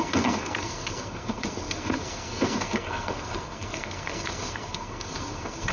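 Spinning fishing reel being cranked, a light mechanical whir with scattered small clicks.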